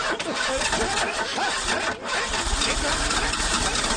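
A car engine being started with the ignition key: a loud, harsh engine noise that begins suddenly as the key is turned.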